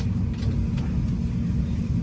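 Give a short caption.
Steady low rumbling drone inside an Airbus A350-900 airliner cabin.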